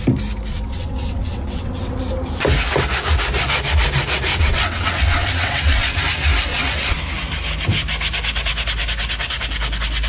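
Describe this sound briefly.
Brush and cloth scrubbing a car's interior trim and leather steering wheel, in quick, even rubbing strokes.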